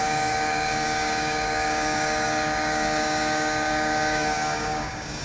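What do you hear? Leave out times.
Mitsubishi VPX indexable end mill side-milling SCM440 alloy steel at 2300 rpm, cutting with a steady ringing tone of several pitches.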